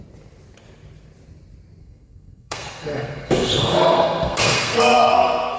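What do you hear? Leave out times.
Badminton play in a sports hall: several sharp racket hits on the shuttlecock.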